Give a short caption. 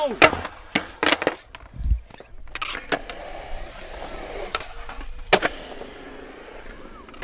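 Skateboard wheels rolling on smooth concrete, broken by several sharp clacks of boards striking the ground.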